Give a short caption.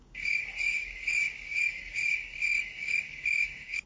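A cricket singing close by.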